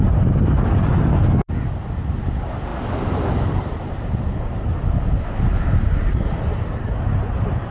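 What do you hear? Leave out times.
Wind buffeting the microphone over small waves washing onto a sandy shore, with gusts coming and going.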